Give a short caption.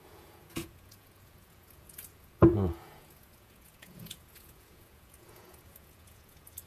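Hands pulling meat and gelatinous skin off cooked pig feet: faint wet squishes and small clicks of fingers on bone and the cutting board.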